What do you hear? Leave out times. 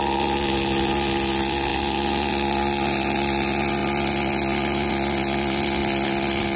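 Pneumatic needle scaler running with a steady buzz as its needles chip layers of old paint and factory filler off the cast-iron ram of a Bridgeport mill.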